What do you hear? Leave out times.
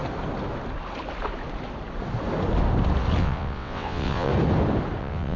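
Small waves washing and lapping in shallow surf, swelling and easing, with wind buffeting the microphone.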